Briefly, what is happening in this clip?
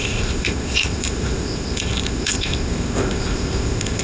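Irregular sharp plastic clicks and snaps as the clip-fastened plastic case of a refrigerator compressor's PTC starter relay is pried open.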